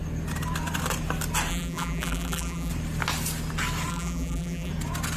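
Tailoring scissors snipping through a single sheet of paper pattern, a series of short crisp cuts with paper rustling, one sharper click about three seconds in, over a steady low hum.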